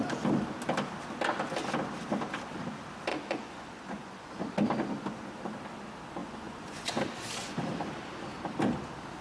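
Irregular clicks and knocks inside a Fiat 500 door shell as a hand works the exterior door handle and pulls its broken hinge piece free, the sharpest knock about four and a half seconds in.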